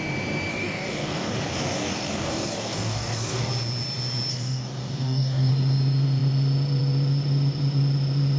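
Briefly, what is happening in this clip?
Small homemade turbojet engine starting up and spooling: a turbine whine sweeping in pitch, mostly rising, over a steady roar.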